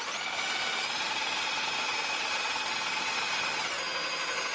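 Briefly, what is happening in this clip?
Cordless drill with a step bit cutting holes in a metal plate held in a vise.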